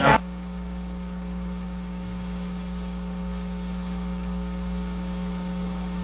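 Steady electrical mains hum, a low buzz with a stack of overtones, running unchanged after a brief snatch of voice that cuts off abruptly in the first half-second.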